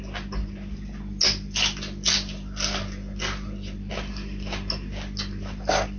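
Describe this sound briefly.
A person chewing and biting food close to the microphone, with irregular sharp crunches and mouth clicks throughout, over a steady low hum.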